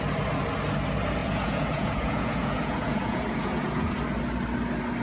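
Steady low mechanical hum of a motor or appliance running, with a low steady tone that sets in about halfway through.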